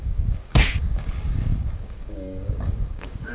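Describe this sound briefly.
Staged fight hits.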